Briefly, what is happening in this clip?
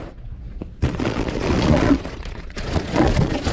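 Thin white plastic bag crinkling and rustling as it is handled and pulled open.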